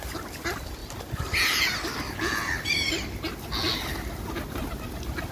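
Ducks quacking among a feeding flock of waterbirds, with a cluster of harsh calls between about one and a half and three and a half seconds in. A few short wing-flap clicks come through as well.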